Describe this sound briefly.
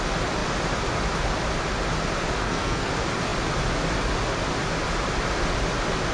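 Steady rushing ride noise of a moving Amtrak Superliner passenger train heard from inside the car.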